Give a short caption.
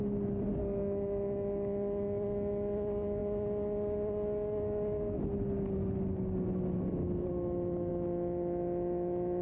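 Yamaha MT-09's three-cylinder engine through a Yoshimura R55 slip-on exhaust, ridden at steady road speed.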